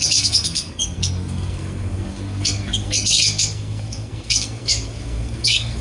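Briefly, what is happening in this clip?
A flock of lovebirds, Fischer's and blue opaline, chattering in dense bursts of shrill high chirps with short lulls between, and wings flapping now and then as birds fly about the cage. A low steady hum runs underneath.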